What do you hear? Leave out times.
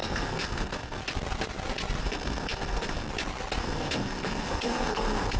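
Vehicle engine idling.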